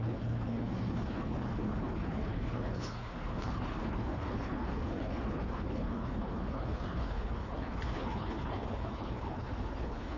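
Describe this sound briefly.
Street traffic: cars passing on a city street, a steady rumble with a wandering engine hum.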